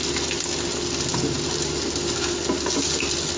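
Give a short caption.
Chana (black chickpea) kebab patties sizzling steadily as they shallow-fry in oil in a nonstick frying pan. A few light clicks and scrapes come from a spatula as the patties are turned over.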